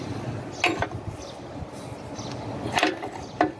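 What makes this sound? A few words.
wrench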